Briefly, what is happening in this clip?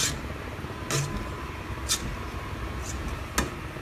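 Wooden masher knocking and scraping against the bottom of a stainless steel pot as simmering elderberries are mashed.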